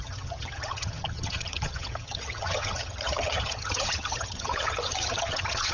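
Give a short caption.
Lake water lapping and splashing over flat shoreline stones, trickling and bubbling as small waves wash across the rock and drain back, with many small sharp splashes.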